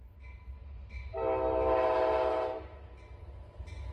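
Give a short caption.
Air horn of an Amtrak GE Genesis diesel locomotive sounding for a grade crossing.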